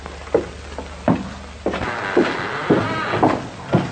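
Footsteps on a floor, about two a second, over the hiss of an old optical film soundtrack. A low hum in the soundtrack stops about two seconds in.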